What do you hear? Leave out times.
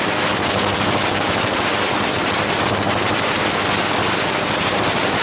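Gyroplane engine and pusher propeller running steadily in cruise flight, a constant hum under heavy rushing wind noise on the microphone.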